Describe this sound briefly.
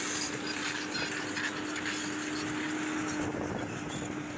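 JCB JS220LC tracked excavator digging in rocky ground: its engine runs steadily under load with a steady hum, while the steel bucket scrapes and rocks knock and clatter.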